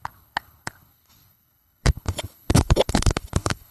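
A few scattered sharp taps, then a moment of dead silence, then a quick run of sharp taps and knocks in the second half.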